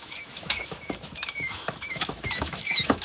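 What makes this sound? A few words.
quail chicks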